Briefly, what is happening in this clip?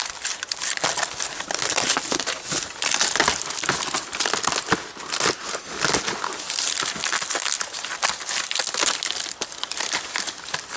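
Hatchet chopping into a fallen birch log.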